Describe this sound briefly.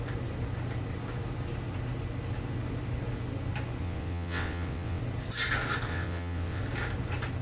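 Light clicks and a short scraping rustle of hands working small pieces into the drilled holes of a clear plastic tube.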